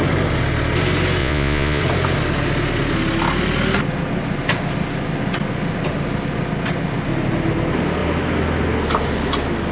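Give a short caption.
Tractor engine running steadily throughout.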